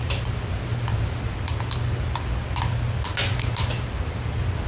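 Silica desiccant beads soaking in water in a plastic mixing cup, cracking and popping: faint, irregular sharp clicks. The beads are breaking apart into shards as they take on water.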